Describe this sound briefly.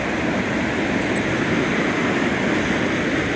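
Ocean surf washing onto a beach, a steady rushing noise.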